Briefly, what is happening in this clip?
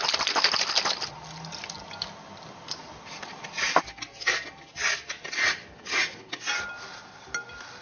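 Oil is poured into a small glass jar for a salad dressing, with drips, splashing and glass clinks in two busy stretches.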